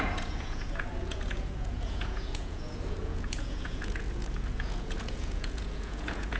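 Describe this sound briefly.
Computer keyboard keystrokes and mouse clicks, short and irregular, over a low steady hum.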